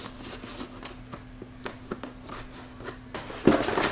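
Kershaw pocket knife slicing packing tape on a cardboard box: faint, scattered small scrapes and clicks, with a louder scrape near the end.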